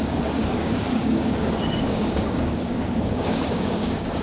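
Steady rush of air with a low hum inside an Airbus A320 cabin parked at the gate: the cabin ventilation running before departure.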